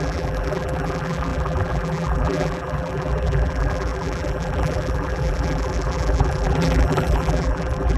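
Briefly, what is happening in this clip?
Steady engine and road rumble inside the cab of a semi truck cruising on the freeway, heaviest in the low end, with a faint steady whine above it.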